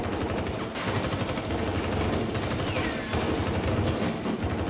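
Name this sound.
gunfire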